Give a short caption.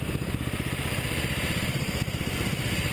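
Go-kart engine running hard at racing speed, heard from onboard the kart, steady and loud throughout.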